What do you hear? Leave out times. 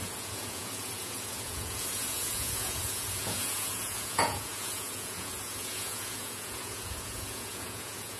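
Soaked moong dal sizzling as it is fried in oil and masala in a nonstick kadai.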